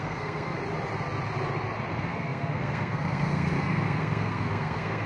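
Steady low engine hum, as of a vehicle idling, growing slightly louder about three seconds in and then easing back.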